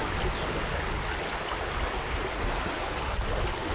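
Water of a small stream running steadily over a riffle, with one brief tick near the end.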